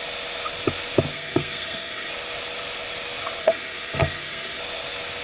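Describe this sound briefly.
Steady electrical hum and hiss.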